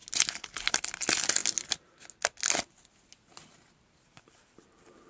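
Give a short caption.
Plastic wrapper of a Topps trading card pack being torn open and crinkled by hand.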